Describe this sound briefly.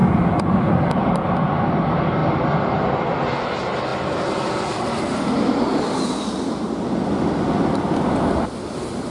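Twin-engine jet airliners on final approach passing low overhead. The engine noise swells as the first one nears, and a high fan whine drops in pitch as it goes over.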